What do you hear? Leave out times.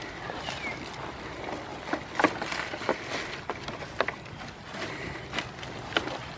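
Goats browsing cut leafy branches: irregular sharp snaps, clicks and rustles as leaves and twigs are torn off and chewed, with knocks on the wooden pallets they stand on.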